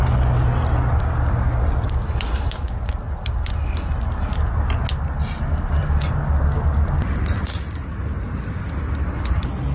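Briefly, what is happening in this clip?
Firewood burning in a hot-running metal fire pit, crackling with scattered sharp pops as the logs burst.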